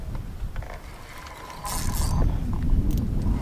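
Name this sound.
fishing reel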